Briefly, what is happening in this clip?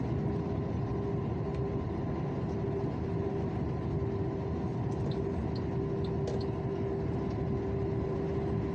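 Car driving at steady speed on a highway, heard from inside the moving vehicle: constant engine and tyre-on-asphalt noise with a steady drone.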